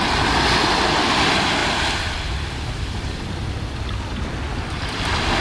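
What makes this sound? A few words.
sea waves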